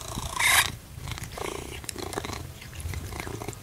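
Maine coon cat purring steadily, close up, with one short, louder sound just under a second in.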